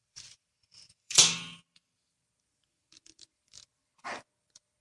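Short rustling and clicking handling noises from gloved hands working with gauze. The loudest is a brief rustle about one and a half seconds in that fades over half a second, with a few faint clicks and another short rustle near the end.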